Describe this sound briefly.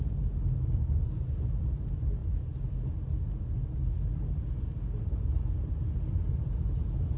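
Car driving on a wet road, heard from inside the cabin: a steady low rumble of engine and tyres.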